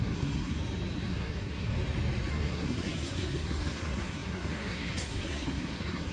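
Freight train cars rolling past close by: a steady rumble of steel wheels on rail, with one sharp click about five seconds in.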